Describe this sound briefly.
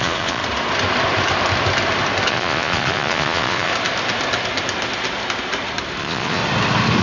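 OO gauge model train running on the track: a rake of Accurascale CEMFLO cement tank wagons rolling along with a steady rumble and rapid clicking of wheels over the rail.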